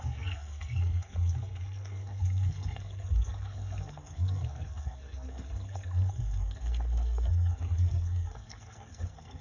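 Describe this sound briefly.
Shallow stream water sloshing and trickling around wading legs and hands groping in the pool, with an irregular low rumble on the microphone and a few sharp knocks.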